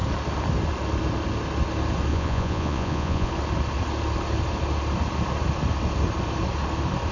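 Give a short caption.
Steady low rumble of road traffic and a moving vehicle on a city street.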